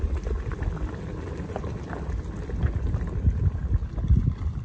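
Pot-au-feu simmering in a large aluminium pot, a steady bubbling with scattered small pops.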